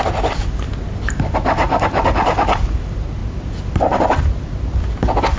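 Pen scratching across the paper of a notebook: quick writing strokes in several short bursts with pauses between.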